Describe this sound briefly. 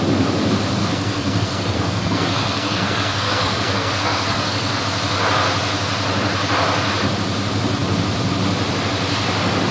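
Steady machine hum: a motor running without pause at an even pitch, over a haze of noise.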